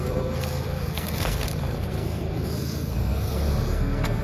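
Steady low rumble of workshop background noise, with a few light clicks and knocks scattered through it.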